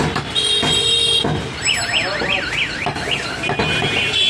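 A heavy cleaver chopping goat meat on a wooden block: a run of sharp, loud chops. In the middle, a high warbling tone rises and falls about three times a second, with steady high tones just before it and near the end.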